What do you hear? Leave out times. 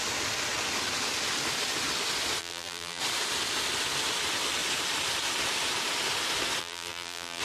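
East Bee Branch Falls, a thin waterfall dropping from a high rock ledge onto boulders, splashing with a steady rush of falling water.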